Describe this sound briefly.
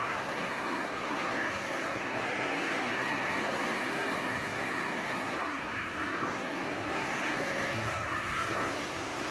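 Handheld hair dryer blowing steadily, a rush of air over a constant motor hum.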